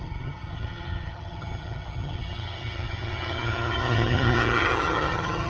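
Small helicopter flying past: its engine and rotor build to a peak about four and a half seconds in and drop in pitch as it goes by, over a low wind rumble.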